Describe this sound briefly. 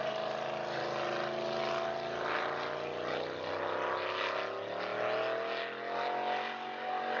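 750-horsepower race boat's engine running hard across open water, with the hiss of its hull spray.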